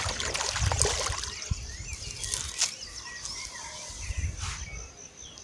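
Outdoor ambience: a low rumble on the microphone that comes and goes, a sharp click about a third of half a second in with a few fainter ones later, and faint short bird chirps.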